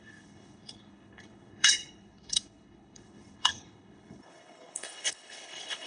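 A steel cleaver blade clicking and clinking sharply a few times as it is handled and set against a wooden plank. About four and a half seconds in, an electric welding arc starts crackling.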